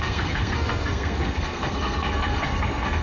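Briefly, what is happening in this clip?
Gusty wind rumbling on the microphone under an approaching rainstorm.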